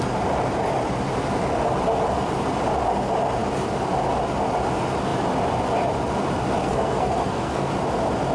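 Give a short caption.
Shanghai Metro Line 9 train running, heard from inside the passenger car: a steady, even low rumble of the train in motion.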